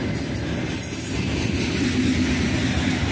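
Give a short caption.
A 3ES5K 'Ermak' three-section electric freight locomotive approaches and passes.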